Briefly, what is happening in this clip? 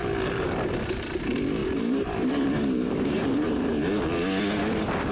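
2016 Yamaha YZ250X single-cylinder two-stroke dirt bike engine, revving up and down constantly as it is ridden hard over a rough off-road course, with frequent short knocks and rattles.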